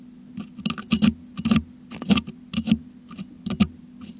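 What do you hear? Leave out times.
Metal dental hook picking and scraping crushed meringue out of a Blue Yeti microphone's metal grille, picked up close by the microphone itself. Irregular scratches and sharp clicks play over a steady low hum.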